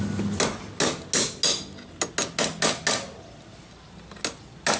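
Hammer blows on a rod held against the pressed-steel end cover of a washing-machine spin-dryer motor, knocking the casing apart after its rivets were drilled out. Sharp metallic strikes come in a run of about nine, then a pause of more than a second, then about five more.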